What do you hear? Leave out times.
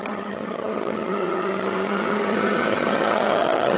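Rally cars, among them a historic Škoda saloon, driving flat out through a bend one after another. The engines rev up, drop back and climb again through gear changes, and the sound switches abruptly from one car to the next several times.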